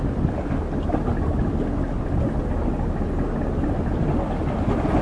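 Wind buffeting the microphone: a continuous low, uneven rumble with small gusts that swell near the end.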